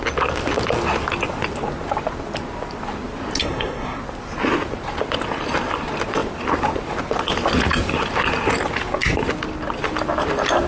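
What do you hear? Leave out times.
Close-up eating sounds: crisp bites and crunchy chewing of deep-fried street food.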